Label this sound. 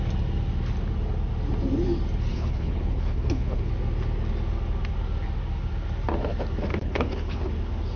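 vehicle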